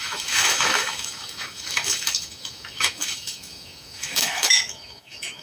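Soft handling noises and a few light clicks, then a sharp double clatter with a brief metallic ring about four and a half seconds in, as cooking things are handled at a charcoal grill.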